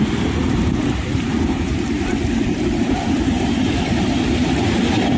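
Wind rumbling on the microphone over the wash of surf breaking on the shore, growing louder near the end.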